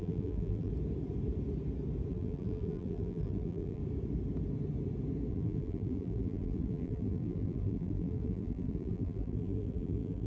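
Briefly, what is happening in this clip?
Steady low rumble of an airliner in flight heard from inside the cabin: engine and airflow noise, unchanging throughout.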